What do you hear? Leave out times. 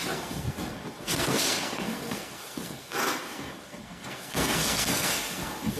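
Boxing gloves landing during sparring: a few dull, sudden thuds at irregular intervals.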